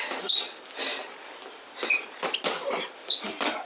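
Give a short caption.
Boxing gloves slapping and feet scuffing on a tiled floor in a sparring bout.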